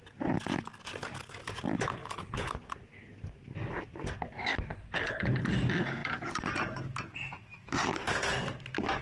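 Irregular knocks, scrapes and rustling from handling right up against a wire budgie cage and its nest box, loudest about half a second in and again near the end.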